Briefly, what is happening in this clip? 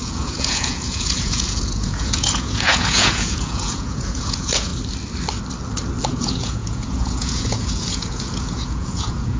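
Leopard tortoise (pardalis babcocki) biting and tearing at its food, an irregular run of small crunches and snaps.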